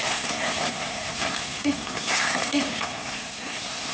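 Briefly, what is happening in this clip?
Thick masala gravy sizzling softly in a nonstick kadai.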